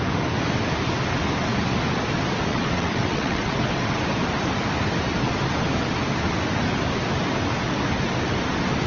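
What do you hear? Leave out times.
The San Marcos River rushing steadily over a low weir into white-water rapids.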